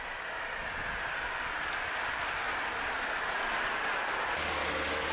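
Steady engine and road noise of a passing vehicle, slowly growing louder over about five seconds. Near the end it gives way to a low, steady hum.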